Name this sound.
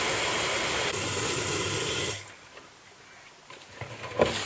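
water tap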